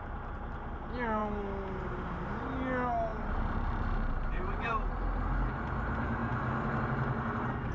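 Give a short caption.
Diesel engine of a semi truck, heard from inside the cab, running steadily at low speed.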